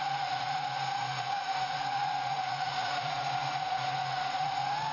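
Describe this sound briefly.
RC quadcopter's electric motors and propellers whining loudly, heard up close from a camera mounted just under the rotors.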